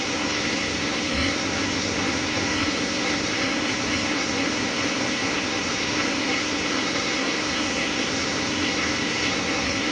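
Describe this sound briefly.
Suzuki Every's engine idling steadily while it warms up.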